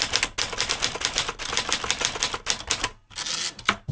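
A quick, uneven run of sharp mechanical clicks, about seven a second, like keys being struck, breaking off near the end for a brief hiss and one last click.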